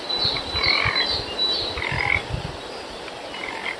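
A series of short animal calls at irregular intervals, bunched in the first two and a half seconds and sparser after, over a faint background.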